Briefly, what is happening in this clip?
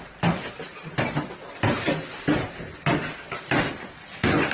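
Footsteps going down bare wooden stairs, the carpet stripped off the treads.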